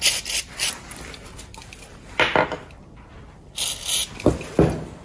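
Short hisses of an aerosol cleaner sprayed through its straw nozzle onto small metal valve parts, with a few sharp knocks of parts and the can on the bench, the loudest near the end.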